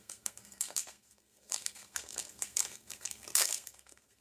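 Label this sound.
foil wrapper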